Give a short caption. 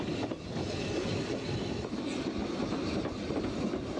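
Narrow-gauge steam train heard from inside a passenger carriage: the steady rumble and clatter of the wheels on the track.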